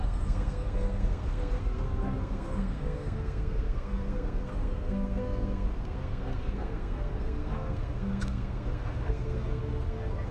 berlin, paul-lincke-ufer: promenade - the city, the country & me: singer vs. construction site
singer at the terrace on the opposite of the landwehrkanal, noise of a nearby construction site, promenadersw, byciclists
the city, the country & me: march 4, 2014